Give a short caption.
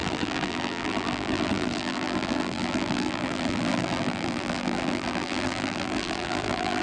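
Jet engine noise from an Airbus A350-941's Rolls-Royce Trent XWB turbofans during its take-off roll.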